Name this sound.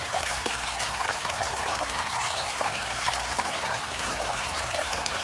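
aquarium water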